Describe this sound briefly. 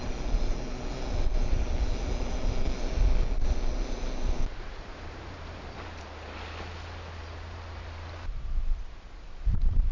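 Strong gusty wind buffeting the microphone, a low rumble that comes and goes in gusts.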